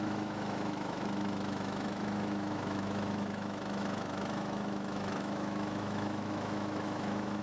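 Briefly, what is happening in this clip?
Riding lawn mower's Briggs & Stratton engine running steadily while cutting grass.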